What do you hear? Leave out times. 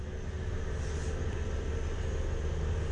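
Cabin sound of a Scania K230UB bus under way: the 8.9-litre five-cylinder Scania DC9 diesel runs steadily under road noise.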